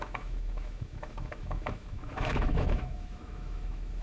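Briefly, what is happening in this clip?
Light scattered clicks and taps of a hand and a budgerigar's feet on a wire birdcage.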